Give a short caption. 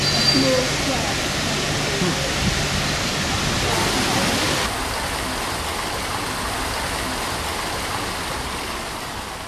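Water from a square's fountain jets splashing steadily.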